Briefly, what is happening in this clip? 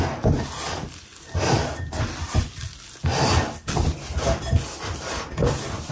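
Hands kneading soft yeast dough in a glass bowl: irregular soft squishing and rubbing as the dough is pressed and folded, with a few louder thuds.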